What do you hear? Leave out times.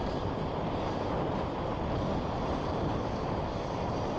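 Wind buffeting the camera's microphone and mountain-bike tyres rolling fast over a dirt trail.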